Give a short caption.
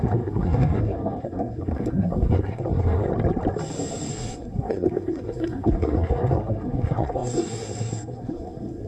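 Scuba diver breathing through a regulator underwater.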